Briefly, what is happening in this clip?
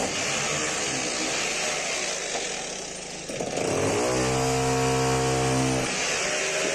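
Corded electric rotary hammer chiselling into masonry, run in several long bursts, its motor pitch rising as each burst starts.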